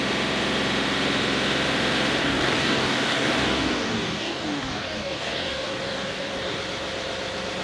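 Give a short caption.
A John Deere 2038R's three-cylinder diesel runs steadily at raised throttle.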